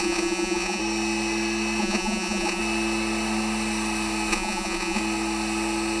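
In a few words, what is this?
engraving machine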